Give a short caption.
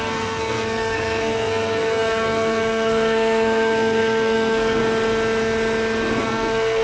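Hydraulic power unit of a horizontal cardboard baler running: a steady whine of several held tones.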